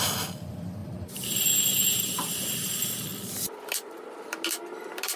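Knife chopping through a red onion onto a wooden cutting board: a run of sharp, irregular chops in the second half. Before that, a steady hiss.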